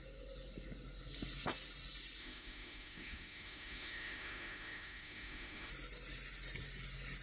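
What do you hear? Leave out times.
Soft handling rustle.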